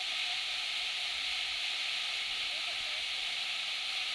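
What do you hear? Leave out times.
Waterfall's falling water making a steady, even rushing hiss that does not let up.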